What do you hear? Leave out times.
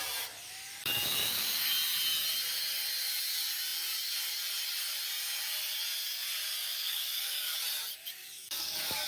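Electric angle grinder with a thin cut-off disc slicing through galvanized sheet steel, its high whine wavering in pitch as the disc bites and eases, with a few short breaks in the cutting.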